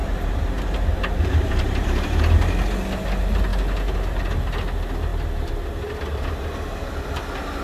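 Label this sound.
road traffic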